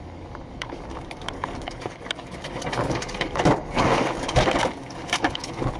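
Tornado wind and rain battering a car, heard from inside the cabin: a rushing noise that builds and is loudest about three and a half to four and a half seconds in, with debris and rain striking the windshield and body in many sharp hits.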